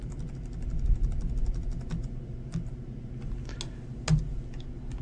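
Computer keyboard and mouse clicks while working the software: a quick run of small clicks in the first two seconds, then scattered single clicks, one louder a little past the middle.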